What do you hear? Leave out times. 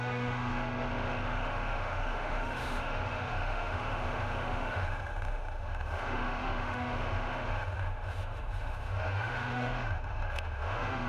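Kawasaki SX-R stand-up jet ski's engine running hard, its pitch dropping off and climbing back up several times as the throttle is eased and opened through turns, over the steady rush of water and spray against the hull.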